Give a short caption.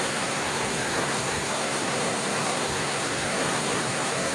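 Steady rush of water from heavy rain and floodwater pouring over a weir.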